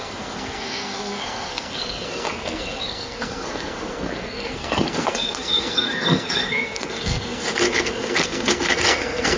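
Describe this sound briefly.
Honeybees buzzing steadily around exposed comb in an opened wooden box hive.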